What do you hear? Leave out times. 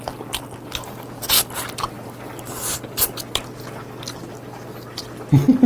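Close-up eating sounds: chewing and sucking meat off pork bones from gamjatang, with scattered wet clicks and smacks.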